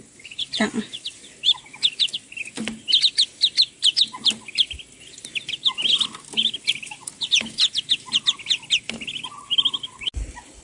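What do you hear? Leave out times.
Ducklings peeping: many quick, high-pitched peeps in fast runs, several birds calling at once.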